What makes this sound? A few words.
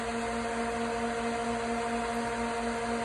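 electric fan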